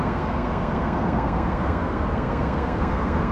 St Petersburg, Russia, Ligovsky Prospekt - Ligovsky Prospekt